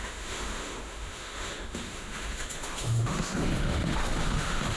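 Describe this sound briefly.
Footsteps climbing hard stairwell steps.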